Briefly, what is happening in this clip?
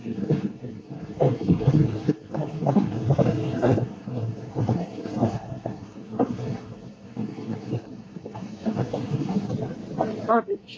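Boat running across the water: wind buffeting the microphone in uneven gusts over water rushing along the hull, with a faint steady motor hum underneath.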